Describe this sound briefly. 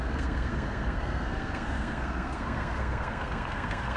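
City street traffic: a car passing.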